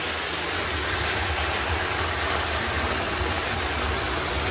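Heavy rain falling and runoff water pouring into a curbside storm drain grate: a steady rushing hiss over a low, uneven rumble.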